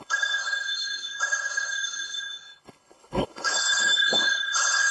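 Mobile phone ringing: two double rings of steady high tones, each ring about a second long, with a short pause between the pairs.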